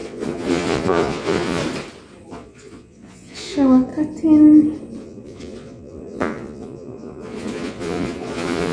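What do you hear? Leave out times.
Bakeware and plastic kitchen gadget parts being handled during unboxing. There is irregular clattering and knocking of a metal muffin tin and loaf pan and the clear plastic pieces of a vegetable shredder, mixed with rustling of packaging.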